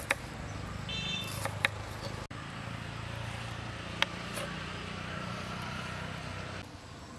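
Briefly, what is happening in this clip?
Knife slicing a red onion on a wooden chopping board.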